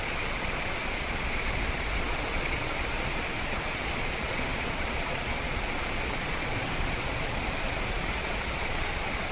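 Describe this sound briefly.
Steady, loud rushing hiss that does not change.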